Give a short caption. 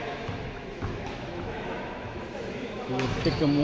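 Badminton racket hitting a shuttlecock during a doubles rally.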